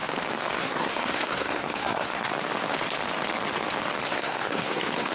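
Rainwater overflowing from a broken gutter and falling onto a plastic-wrapped wooden deck beam, with light rain all around: a steady, dense patter of drops with many sharp ticks.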